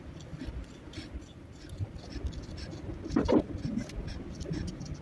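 Felt-tip marker scratching across paper in short colouring strokes, with two brief louder knocks close together about halfway through.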